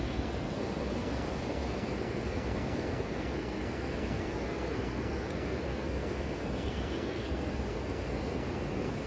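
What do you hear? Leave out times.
Rushing floodwater of a swollen river churning past, a steady noise.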